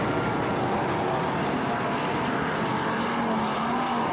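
Several dirt-track race cars running around the oval together. Their engines blend into a loud, steady drone, with engine pitches rising and falling as the cars pass.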